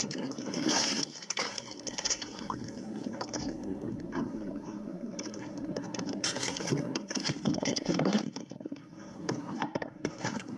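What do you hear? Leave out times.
Small waves lapping and sloshing against a plastic sit-on-top kayak.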